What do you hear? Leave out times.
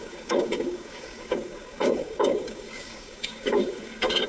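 Scattered clicks and knocks of plastic water pipe and fittings being handled and pushed together, over a faint steady hiss.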